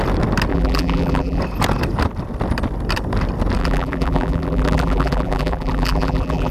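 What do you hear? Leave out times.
Mountain bike riding over a dirt forest trail, picked up by a camera mounted on the bike: a steady low rumble of tyres and jolting, with rapid, irregular rattling knocks as the bike bounces over the ground.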